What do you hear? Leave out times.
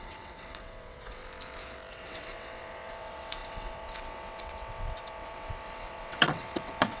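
Small battery-powered bait aerator on a live-shrimp cooler running with a steady buzzing hum.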